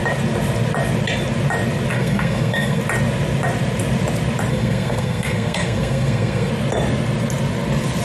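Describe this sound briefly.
Wooden spatula scraping chopped onion and red pepper out of a stainless steel bowl into a wok and stirring them: a run of light clicks and knocks of wood on metal, with one sharper knock late on, over a steady low hum.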